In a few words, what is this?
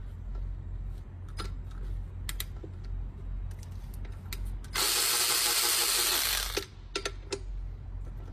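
power ratchet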